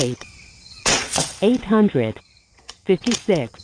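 A shot from a .25 caliber Air Venturi Avenger bullpup PCP air rifle: a sharp crack about a second in, followed by a second crack about a third of a second later. Insects buzz steadily in the background.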